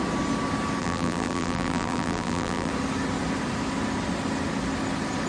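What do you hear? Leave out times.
Automatic horizontal hydraulic baler running: a steady mechanical hum with a faint higher whine that comes and goes.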